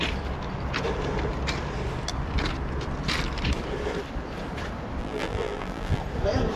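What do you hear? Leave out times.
Footsteps crunching over railway track ballast, a string of irregular sharp crunches and knocks, with wind rumbling on the body-worn microphone.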